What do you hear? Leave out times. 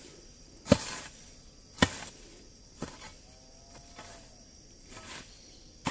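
Long-handled garden hoe chopping into weedy, grassy soil.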